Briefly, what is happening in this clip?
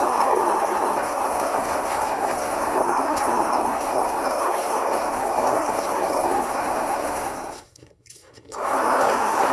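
Steady rain falling, an even hiss with faint ticks of drops.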